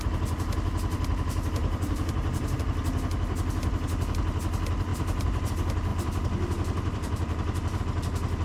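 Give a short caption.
Sailboat's inboard diesel engine running steadily under way at cruising speed, with a fast, even beat.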